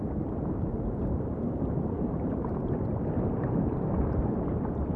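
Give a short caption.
Steady low rushing underwater ambience, with a few faint ticks here and there.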